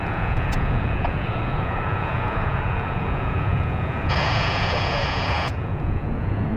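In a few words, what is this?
jet engine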